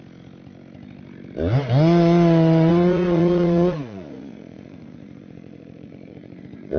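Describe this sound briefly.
Two-stroke Stihl chainsaw cutting into a standing tree trunk, revving to full throttle in bursts and dropping back to idle between them.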